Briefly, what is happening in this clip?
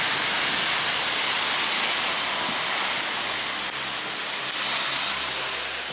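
Trolleybuses and street traffic: a steady electric drive hum whose tones shift in pitch, over tyre and road noise.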